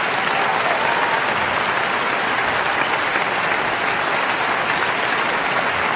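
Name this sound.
applause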